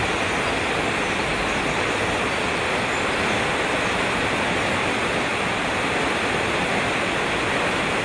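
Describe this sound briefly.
Mountain stream rushing over rocks in small cascades, a steady, even rush of water.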